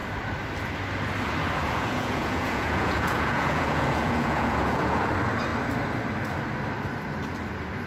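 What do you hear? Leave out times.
Road traffic: a car passing on the road.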